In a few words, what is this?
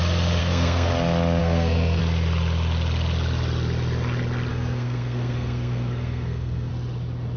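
airplane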